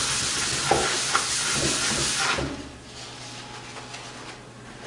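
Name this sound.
cloth wiping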